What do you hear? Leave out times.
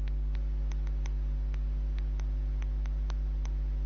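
Fingernails tapping out a text on an LG touch-screen phone's glass.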